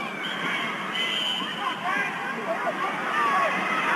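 Arena crowd noise: many voices shouting and calling out over one another, a steady hubbub.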